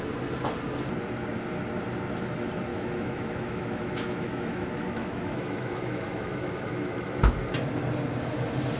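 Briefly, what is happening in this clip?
Steady low hum of kitchen machinery, such as ventilation or burners, at a takoyaki grill.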